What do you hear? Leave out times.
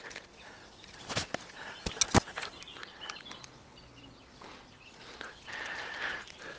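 A green, leafy branch twisted round and round by hand, its wood fibres cracking and snapping in sharp, irregular clicks as they break lengthways to make the branch pliable as a rope. The leaves rustle softly under the hands in between.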